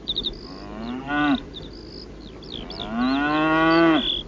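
Cows mooing twice, a short moo about a second in and a longer one about three seconds in, with small birds chirping throughout.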